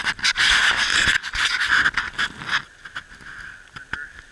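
Scraping, rustling and knocking noise from a camera carried on the move, louder for the first three seconds and then dropping to a faint rustle.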